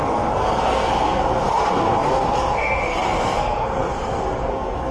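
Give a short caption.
Ice hockey play close to the net: skate blades scraping and carving on the ice over a steady rink rumble.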